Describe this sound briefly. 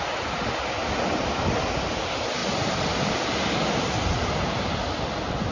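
Ocean surf breaking and washing onto a sandy beach, with wind buffeting the microphone in low rumbles.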